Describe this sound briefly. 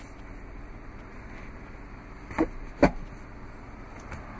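Jeep Grand Cherokee 60-40 split rear seat being folded forward by hand: scattered clicks and clunks from the seat latches and cushion over a steady background hiss.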